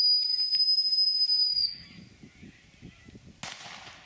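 A handler's dog whistle blown in one long steady high blast of about a second and a half, a command to the springer spaniel. Rustling through brush follows, with a brief sharp crackle near the end.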